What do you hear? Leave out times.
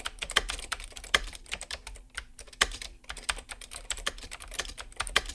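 Fast typing on a Copam K-450 (LogoStar KU-450) keyboard with Copam mecha-membrane switches and thin ABS double-shot keycaps: a dense, unbroken run of keystroke clacks with occasional louder strikes.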